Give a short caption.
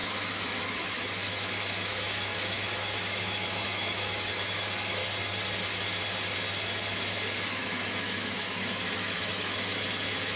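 Cormak ZX 7045 mill-drill running at speed with a steady motor hum and whine while it drills a metal block: first a centre drill.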